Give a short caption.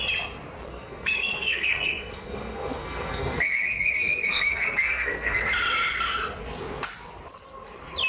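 Caged tledekan flycatcher singing: phrases of short, clear whistled notes that slide up and down, repeated with brief pauses.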